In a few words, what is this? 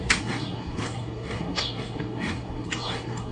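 chewing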